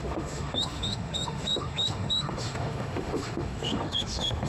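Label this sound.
duckling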